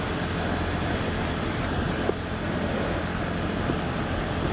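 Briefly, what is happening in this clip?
Bajaj Pulsar N160's single-cylinder engine running steadily under way, recorded from a helmet-mounted camera with road and wind rush.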